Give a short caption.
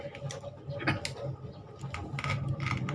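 Small plastic toy cake pieces and pony figures clicking and clattering against each other in a string of light taps.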